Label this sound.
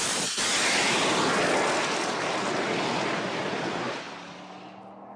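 rocket motor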